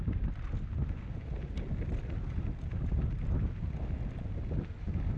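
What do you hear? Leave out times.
Wind rushing over an action camera's microphone while riding a recumbent trike along a dirt trail. It is a steady low rumble, with scattered small knocks and crunches from the ride.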